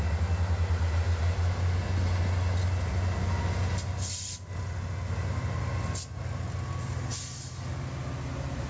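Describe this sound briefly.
Metra MP36PH-3S diesel locomotive running with a deep steady rumble as its push-pull commuter train pulls out, a whine climbing steadily in pitch as it gets under way.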